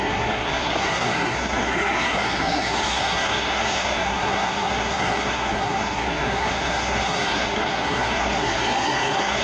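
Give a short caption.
Airbus A330-300 twin jet engines at taxi power: a steady rushing noise with a high whine over it, growing slightly louder as the airliner comes closer.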